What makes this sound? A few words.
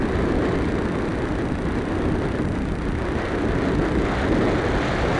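wind noise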